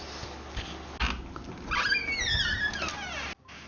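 A dog whining in a run of high, falling cries for about a second and a half, cut off suddenly, after a couple of knocks and rustling.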